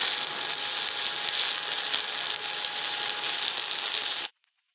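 Stick-welding arc from a 7018 electrode crackling steadily on a steel plate, cutting off suddenly about four and a half seconds in.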